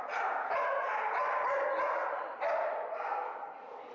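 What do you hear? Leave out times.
Dog barking and yipping almost without pause, in quick repeated calls.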